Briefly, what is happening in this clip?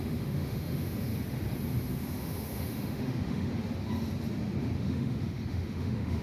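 Empty open-top hopper cars of a long freight train rolling past, their wheels on the rails making a steady, loud low rumble.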